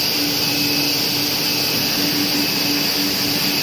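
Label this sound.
stretch film machine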